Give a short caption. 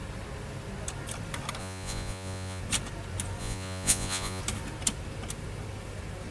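Scattered small plastic clicks and taps from hands working the mechanism of an opened PlayStation 4 disc drive that has a disc stuck in it.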